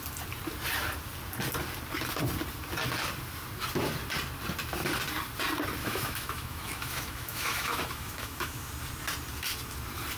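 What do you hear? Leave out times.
Scattered faint clicks and rustles of toy packaging being handled: plastic and cardboard pieces of a doll box being moved and turned over.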